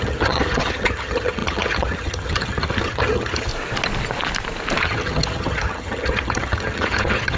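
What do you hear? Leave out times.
Mountain bike rolling over a rough dirt trail: tyres on dirt and gravel under a steady rustle, with the bike rattling and many irregular sharp knocks as it goes over stones and bumps.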